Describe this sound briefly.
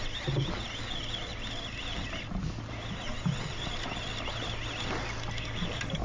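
Steady low hum of a boat's engine idling on calm water.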